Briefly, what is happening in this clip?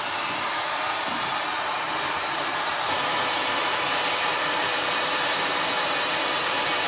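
Electric heat gun switched on and running, a steady fan whoosh with a faint hum, blowing hot air onto a hose stuck on a corroded jet pump fitting to loosen it.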